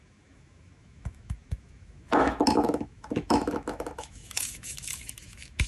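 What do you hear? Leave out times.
Thin plastic candy wrapper being crinkled and torn off a lollipop by hand: dense crackling and rustling.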